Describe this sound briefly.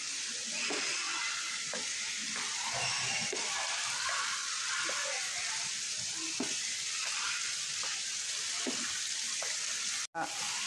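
Steady hiss of open-air background noise, with faint distant voices and a few soft knocks.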